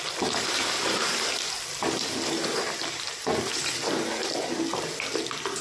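Wooden spoon stirring yogurt into a thick chicken masala in a nonstick wok: wet, squelching stirring noises with several sharp knocks of the spoon against the pan.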